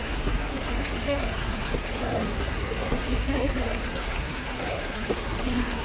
Lavoir Saint Léonard Honfleur (A1)
Lavoir Saint Léonard à Honfleur (Calvados)